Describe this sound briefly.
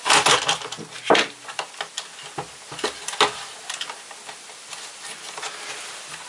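Irregular clicks, knocks and rattles of the plastic housing and parts of a Vorwerk VR100 robot vacuum being handled and pulled apart during disassembly.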